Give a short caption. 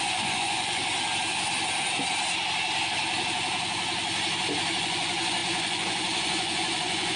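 Band sawmill running steadily with its drive engine humming.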